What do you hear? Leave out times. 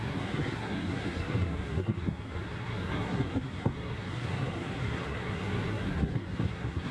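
Steady road noise from a moving motorcycle: wind rushing over the microphone together with the engine and tyres, with other traffic passing.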